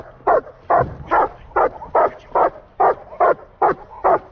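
Dog barking in a steady, regular rhythm: about a dozen short barks at roughly two and a half a second.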